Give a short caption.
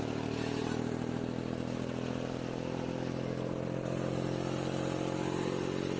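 New Holland 3630 tractor's diesel engine running steadily at low revs, its pitch drifting only slightly.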